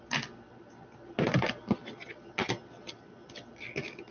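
Scattered light clicks and taps, with a quick run of several about a second in and another pair about two seconds in.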